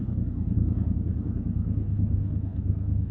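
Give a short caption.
Triumph Scrambler 1200 XC's 1200 cc parallel-twin engine under way in traffic, heard from the rider's seat.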